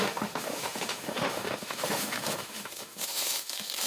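Paper being handled: irregular crinkling and rustling as it is unfolded and sorted through.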